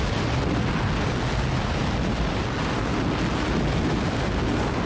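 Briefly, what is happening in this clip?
Strong wind rushing over an action camera's microphone on a tandem paraglider banked into a 360 spiral turn: a steady, heavy buffeting noise with a deep rumble, unbroken throughout.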